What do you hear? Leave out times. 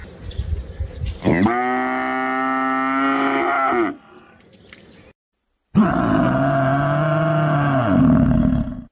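Buffalo calling: two moo-like lowing calls from water buffalo, each dropping in pitch.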